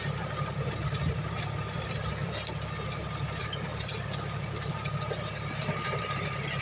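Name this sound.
tractor engine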